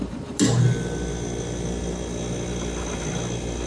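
Kenmore chest freezer's compressor kicking back on: a sharp click about half a second in as the temperature control is turned, then a steady hum as the compressor runs.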